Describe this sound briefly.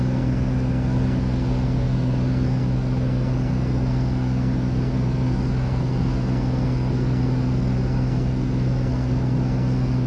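Single-engine propeller plane's engine and propeller droning steadily, heard from inside the cabin during takeoff and climb.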